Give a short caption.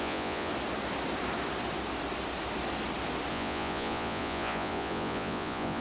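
Heavy Atlantic seas surging and breaking white against the hull of a jack-up drilling rig under tow, a steady loud rush of water.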